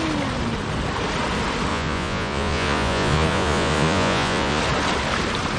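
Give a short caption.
Ocean surf breaking against and washing over the boulders of a rock jetty, a steady rushing wash that swells and eases.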